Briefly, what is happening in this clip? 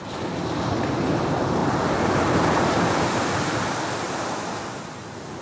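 Ocean surf washing onto a beach.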